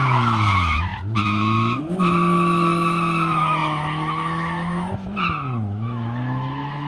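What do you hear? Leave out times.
Toyota MR2's four-cylinder engine revving up and down through a drift session.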